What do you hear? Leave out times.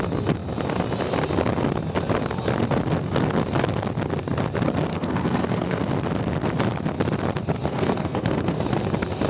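Steady wind rushing and buffeting over the microphone of a vehicle moving at road speed, with the drone of engine and road noise underneath.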